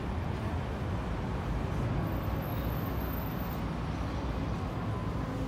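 Steady city traffic noise from buses and other road vehicles, mostly low-pitched.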